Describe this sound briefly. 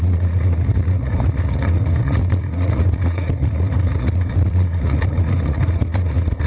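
Loud, steady low rumble of road vibration and riding noise picked up by a seat-post-mounted action camera on a moving bicycle, with city street traffic mixed underneath.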